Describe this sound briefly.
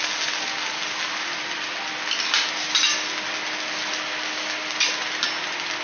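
Vegetables sizzling on a steel teppanyaki griddle, with scattered clicks of the spatula and fork against the plate over a steady low hum.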